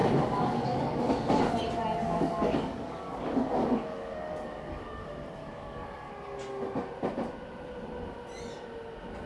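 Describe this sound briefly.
Interior running sound of a JR E217-series motor car with a Mitsubishi IGBT VVVF inverter.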